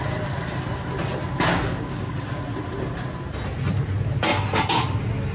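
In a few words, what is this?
motorcycle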